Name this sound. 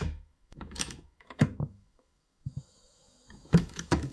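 clacks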